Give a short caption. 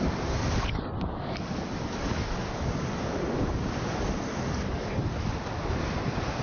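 Whitewater rapids rushing and splashing around a kayak, heard close on the boat's camera microphone as it paddles through.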